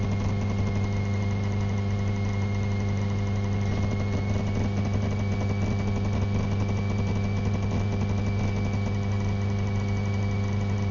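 Single-engine light aircraft's piston engine idling steadily, heard from inside the cockpit. A faint, steady high whine runs along with it and rises slightly about three and a half seconds in.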